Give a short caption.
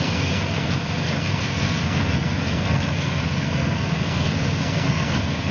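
John Deere 45 combine running steadily while it harvests wheat, its engine and threshing machinery making a loud, even drone.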